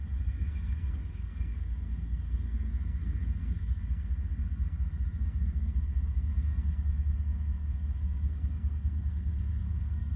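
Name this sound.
locomotive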